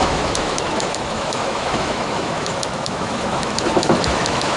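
Steady rush of water and wind around a sailboat under way at sea, with scattered sharp clicks and ticks throughout.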